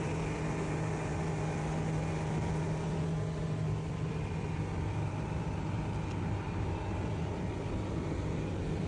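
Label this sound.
motorboat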